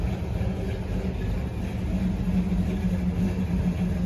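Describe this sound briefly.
A car engine running steadily at idle, a continuous low rumble, with street noise around it.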